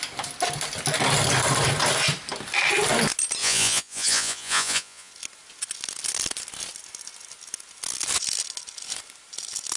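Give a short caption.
A wrench working nuts onto a receiver hitch's mounting bolts.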